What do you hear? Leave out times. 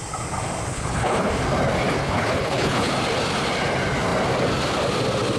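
Electric train passing at speed.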